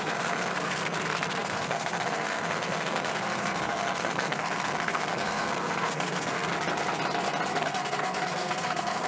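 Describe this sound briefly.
2001 Mercury Pro XB 250 EFI V6 two-stroke outboard running steadily at idle with its cowling off, fed cooling water from a hose.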